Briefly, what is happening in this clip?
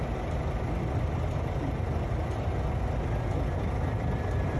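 Heavy diesel tipper truck engine idling close by, a steady low rumble.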